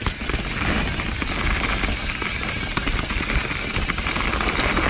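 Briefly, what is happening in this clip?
Wind buffeting the camera microphone on a mountain bike riding fast down a dirt trail, with tyre noise and the bike rattling and knocking over bumps.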